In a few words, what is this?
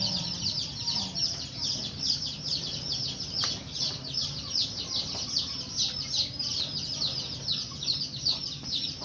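chicken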